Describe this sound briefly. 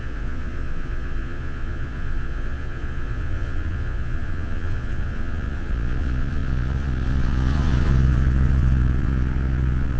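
A motorcycle rides past on a wet, slushy road.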